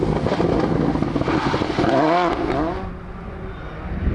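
Volkswagen Polo rally car's engine revving hard as it accelerates away, its pitch rising and dropping through gear changes about one and a half seconds in. After a sudden cut about two and a half seconds in, a quieter, more distant rally car engine drone.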